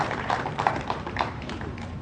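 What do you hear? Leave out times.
A small group applauding outdoors.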